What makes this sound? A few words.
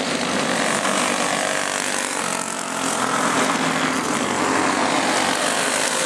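go-kart engine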